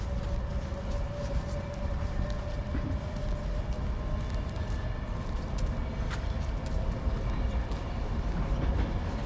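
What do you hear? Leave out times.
Footsteps on paving while walking, with many short clicks throughout, over a steady low rumble of city traffic.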